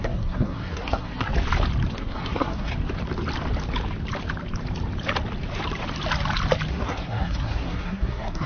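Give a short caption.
Sea water lapping and sloshing against a small wooden outrigger boat, with wind on the microphone.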